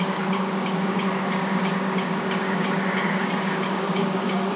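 Room background during a pause in speech: a steady low hum with a light, regular ticking repeating evenly over it.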